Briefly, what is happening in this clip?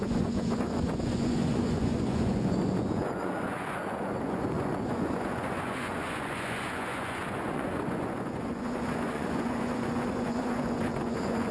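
Multirotor drone's brushless motors (Tiger Motor 2216 800kv) and 10x5 propellers humming steadily, heard from the onboard camera, with wind rushing over the microphone.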